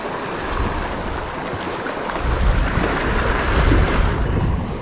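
Small sea waves washing against shoreline rocks, with wind buffeting the microphone; the wash swells a little about three to four seconds in.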